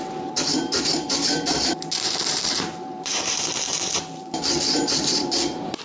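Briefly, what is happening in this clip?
Arc welding over a crack in a bent steel bracket.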